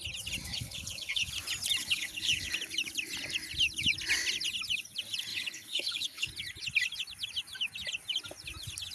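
A flock of young chicks peeping continuously, many short, high, falling peeps overlapping one another.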